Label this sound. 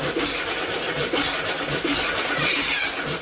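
engine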